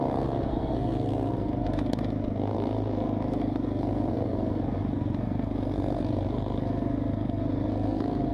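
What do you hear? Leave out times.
Dirt bike engine running close up while riding, its pitch rising and falling as the throttle opens and closes.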